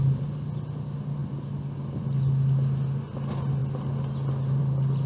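Steady low engine hum, like a motor vehicle idling, with a few faint clicks.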